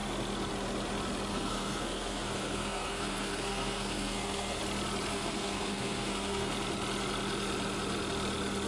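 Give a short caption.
Lancia Delta's four-cylinder engine idling steadily, heard from over the open engine bay.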